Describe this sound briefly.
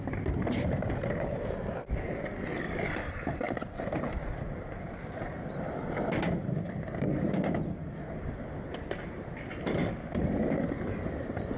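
Skateboard wheels rolling over asphalt and concrete, with repeated sharp clacks and knocks as boards hit the ground.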